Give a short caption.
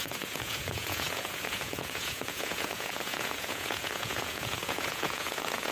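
Steady rain, with a dense stream of drops tapping on an umbrella held overhead: many small taps over an even hiss.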